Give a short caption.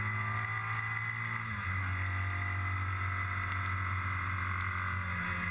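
Motorcycle engine running at road speed under heavy wind and road noise on the onboard microphone, its note shifting as the throttle changes.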